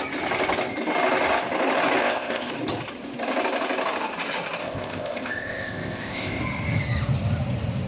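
Zamperla family roller coaster train clattering along its steel track, a fast mechanical rattle, with a low rumble coming in about two-thirds of the way through as the train runs past lower down.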